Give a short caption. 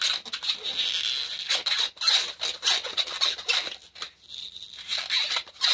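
Thin white 160 latex modelling balloon being twisted into a chain of small bubbles, the rubber squeaking and rubbing against itself in quick irregular runs with a few short pauses. The twists are given extra turns so they do not spin back loose.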